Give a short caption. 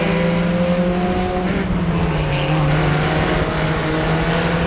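Mini stock race car's four-cylinder engine heard from inside the cockpit under racing load, its note repeatedly rising and falling as the driver comes on and off the throttle.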